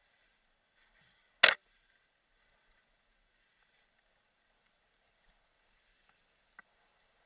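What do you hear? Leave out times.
Mountain bike riding along a forest singletrack.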